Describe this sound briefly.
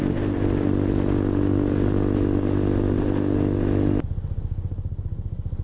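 Motorcycle engine running at a steady cruise.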